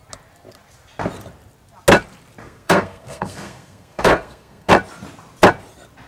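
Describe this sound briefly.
Cleaver chopping raw chicken on a thick wooden chopping block.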